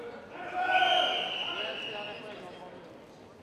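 A loud, drawn-out shout in a large hall, starting about a second in and fading away over the next two seconds.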